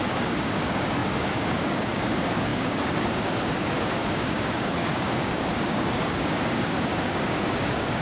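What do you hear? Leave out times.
Steady rush of the Huron River in spring flood, swollen with rain and snowmelt, pouring over rock ledges in whitewater rapids.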